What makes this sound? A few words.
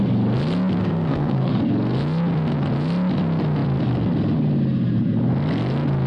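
car exhaust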